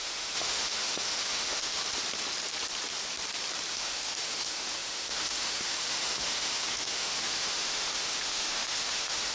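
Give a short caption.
Steady rain falling on rainforest foliage, a continuous hiss dotted with drips.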